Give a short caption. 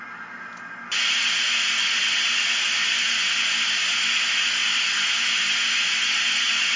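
SoundTraxx Tsunami heavy-steam sound decoder in an N scale Kato Union Pacific FEF 4-8-4, playing a sampled steam hiss through its small oval speaker.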